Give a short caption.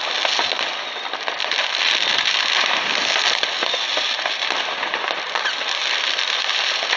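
New Year's fireworks going off across a town: a constant crackle of firecrackers and rockets with frequent sharp bangs, one after another at irregular intervals.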